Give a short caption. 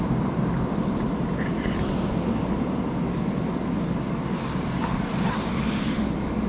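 Steady low background rumble of the gallery's room noise.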